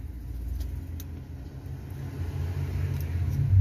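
Low rumble of a motor vehicle's engine, growing louder toward the end, with a couple of faint light clicks about a second in.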